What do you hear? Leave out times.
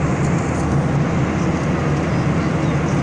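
Airliner cabin noise in flight: a steady low drone under a broad hiss from the engines and the airflow over the fuselage.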